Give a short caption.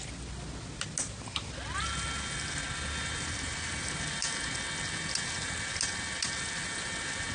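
Alpha Smart 18i instant water heater's buttons and control knob being worked while it is tested dry, without water: a series of sharp clicks.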